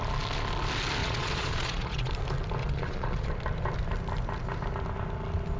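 Rustling and crackling of movement through forest undergrowth over a steady low rumble on the microphone. A louder rush of rustling comes about a second in, then a run of quick light crackles.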